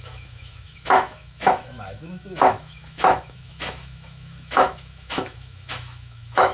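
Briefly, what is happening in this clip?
A knife chopping on a cutting board.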